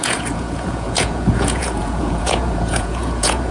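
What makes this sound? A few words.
slime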